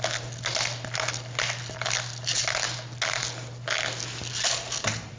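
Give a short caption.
Hand pepper mill grinding peppercorns.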